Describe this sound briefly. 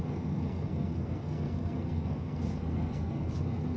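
Interior sound of a Volvo B9TL double-decker bus on the move.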